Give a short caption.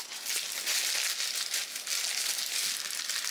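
A few light clicks.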